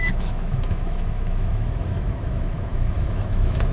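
Car-interior noise while driving: steady engine and road-tyre rumble. Just after the start, a thin, high, steady tone cuts off.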